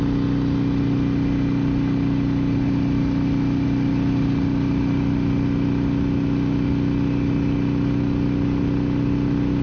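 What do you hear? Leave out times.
2020 Harley-Davidson Iron 883 Sportster's air-cooled V-twin, breathing through a Vance & Hines Short Shot slip-on exhaust, cruising at steady throttle with an unchanging pitch.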